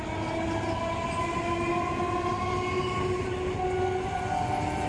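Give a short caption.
Conventional electric multiple unit (EMU) local train pulling away and gathering speed. Its motors whine in several tones that climb steadily in pitch over a steady rumble from the wheels on the rails.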